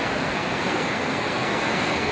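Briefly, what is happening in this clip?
Ocean surf: small waves breaking and washing in a steady rush that swells a little louder now and then.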